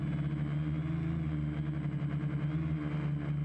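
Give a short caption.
Quadcopter's electric motors and propellers whining as heard from the camera on board.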